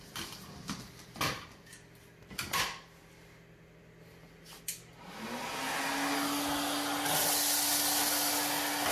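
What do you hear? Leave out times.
Central vacuum system: a few loud knocks as the hose and wand are handled.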